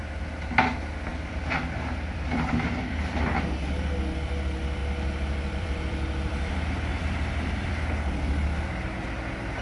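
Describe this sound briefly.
Sumitomo FA S265 hydraulic excavator's diesel engine running steadily under load while the boom, arm and bucket are worked, its hydraulic tone shifting in pitch as the controls move. Sharp metal clanks come a few times.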